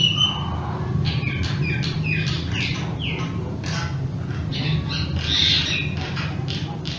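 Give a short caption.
Birds calling: many short chirps and squawks, some quickly falling in pitch, over a steady low hum.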